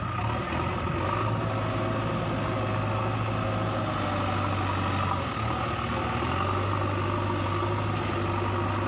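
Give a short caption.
Diesel engines running steadily at low revs.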